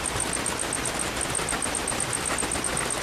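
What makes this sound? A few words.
cricket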